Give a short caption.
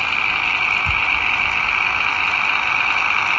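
Märklin 39978 H0 scale model rail bus running along the track.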